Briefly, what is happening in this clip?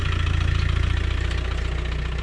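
Land Rover Defender TD5's diesel engine running under way.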